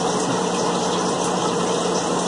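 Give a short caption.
Steady machine hum with a low tone under an even hiss, unchanging.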